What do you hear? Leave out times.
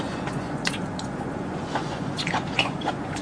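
A person eating chicken curry with their hands, chewing and biting meat off the bone, with scattered small clicks and crunches.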